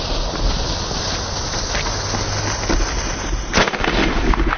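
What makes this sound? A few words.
firecracker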